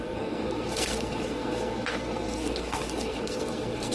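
Hands laying spinach leaves onto open sandwiches on a foam plate: soft rustling with a few short taps, over a steady low hum.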